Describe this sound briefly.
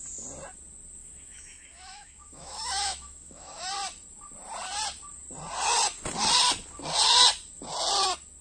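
White-breasted waterhen calls.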